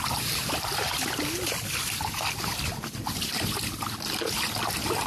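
Bare feet sloshing and squelching through shallow muddy water, with irregular small splashes.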